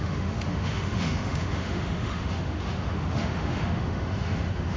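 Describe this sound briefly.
Pan Am Railways freight train's cars rolling past at close range.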